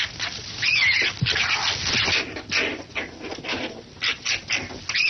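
Young red foxes fighting, giving high squealing screeches about half a second in and again near the end, among short scuffling noises.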